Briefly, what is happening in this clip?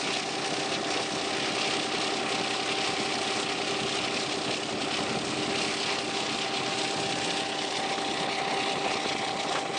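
CP 1900-class diesel-electric locomotive running along the line: its V16 diesel engine gives a steady drone with a constant whine, over the noise of wheels on rail and passing air.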